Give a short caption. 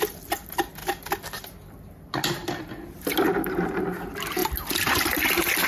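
Water sloshing and splashing in a bucket as plastic bottles are swished and rinsed by hand. The splashing comes in three spells, with short clicks and knocks between them.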